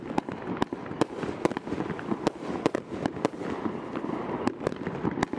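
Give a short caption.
A 20-shot, 350-gram consumer fireworks cake (Boomwow Curb Alert) firing: a continuous stream of sharp reports and rapid, dense popping.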